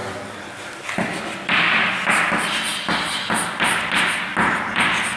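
Chalk writing on a blackboard: a quick run of sharp taps and short scratchy strokes, about two to three a second, starting about a second in.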